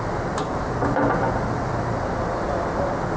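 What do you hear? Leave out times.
Promaco RBM 2-40 angle roll running under power.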